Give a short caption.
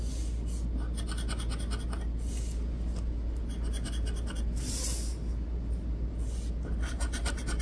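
Scratch-off lottery ticket being scratched with a small metal-tipped scratcher: short runs of quick, fine scraping strokes across the card's coating, with brief pauses between runs.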